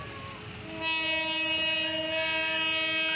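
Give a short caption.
Train horn sounding two long blasts.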